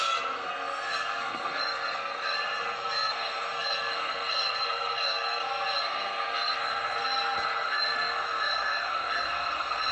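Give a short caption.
HO scale Atlas ALP-45DP model locomotive running along the track with a steady whine made of several held tones.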